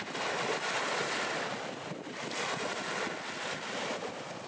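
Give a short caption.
Sea surf with wind.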